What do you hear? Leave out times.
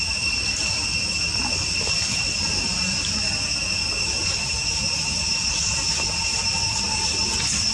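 Insects droning: a steady, high-pitched, unbroken buzz holding the same pitch, with faint scattered small rustles beneath.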